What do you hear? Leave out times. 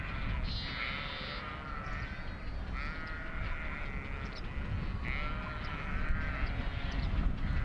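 Sheep bleating over and over, with several wavering calls overlapping. Underneath.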